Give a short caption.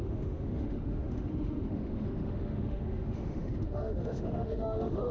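Steady wind rush on the microphone of a camera riding along on a moving electric scooter.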